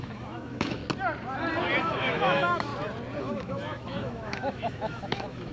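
A sharp crack about half a second in as a pitched baseball reaches home plate, with a second, softer crack just after. Spectators then shout and call out together for a couple of seconds, and another single crack comes near the end.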